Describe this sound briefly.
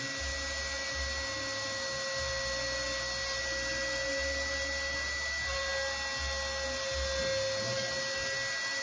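CNC router's trim-router spindle running at high speed, about 30,000 rpm, as it carves a 3D relief into a small block of wood: a steady high whine over a rough cutting noise.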